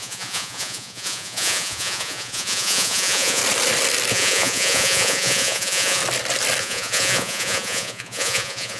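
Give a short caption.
Parchment paper crinkling and rustling as it is pressed and folded into a nonstick air fryer basket.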